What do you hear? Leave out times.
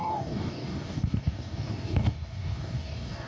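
Aerial fireworks shells bursting at a display.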